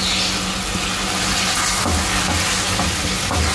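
Potato and egg curry sizzling in an aluminium pot on a gas burner as a spatula stirs it. Several knocks of the spatula against the pot come from about one and a half seconds in.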